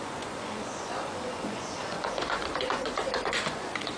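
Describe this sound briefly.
Typing on a computer keyboard: bursts of rapid key clicks.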